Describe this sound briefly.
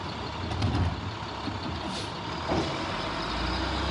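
Automated side-loading garbage truck running while its hydraulic arm tips a green compost cart into the hopper, with a steady whine and a series of knocks as the cart is emptied.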